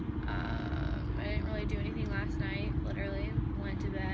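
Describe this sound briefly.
Steady road and engine noise inside a car driving at highway speed.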